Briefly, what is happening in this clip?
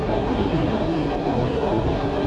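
Wind rushing over a microphone held out of the window of a moving passenger train, with the train's running noise underneath.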